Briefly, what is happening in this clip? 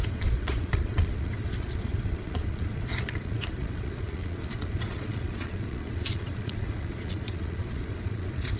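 Fingers poking a small piece of slime: scattered faint little clicks and pops, barely audible, over a low steady rumble.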